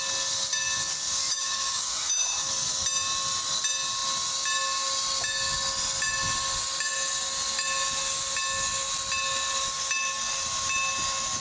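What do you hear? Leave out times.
Norfolk & Western No. 475 steam locomotive venting steam.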